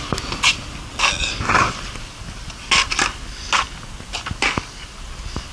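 Handling noise from a hand-held camera: a dozen or so irregular light clicks and scrapes at uneven intervals.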